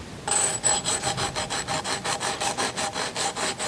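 A hand rubbing briskly back and forth over the sandpaper-like grip tape on a scooter deck. It makes an even train of rasping strokes, about five a second, starting about half a second in.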